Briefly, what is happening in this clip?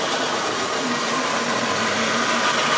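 OO-gauge model freight train running on the layout's track: a steady electric motor hum with wheels rattling over the rail joints.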